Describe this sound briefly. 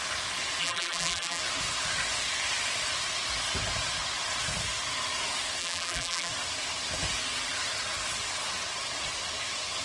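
Chunks of beef frying in hot oil in a cast-aluminium kazan.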